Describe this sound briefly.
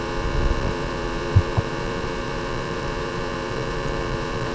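Steady electrical mains hum, a stack of unchanging tones, with no speech.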